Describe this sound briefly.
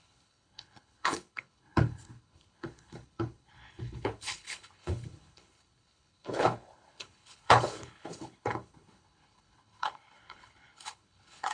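Kitchen handling sounds around a stainless steel mixing bowl.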